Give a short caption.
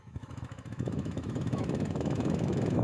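Road vehicle on the move: faint, quiet knocks.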